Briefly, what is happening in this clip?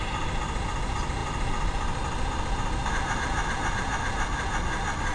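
Mamod Boulton model diesel locomotive running slowly along the track pulling mining wagons: a steady mechanical whine over a low rumble.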